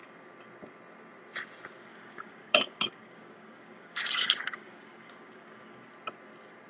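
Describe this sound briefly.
Hot oil sizzling steadily in a steel kadai as sweet maida bonda batter is dropped in to deep-fry.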